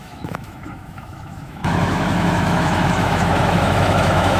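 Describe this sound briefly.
Farm tractor's diesel engine running under load in a flooded, muddy paddy field. Early on one engine note falls in pitch and dies away.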